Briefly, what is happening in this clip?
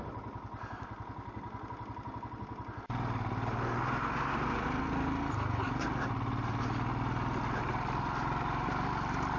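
Royal Enfield Himalayan's single-cylinder engine running as the motorcycle rides along.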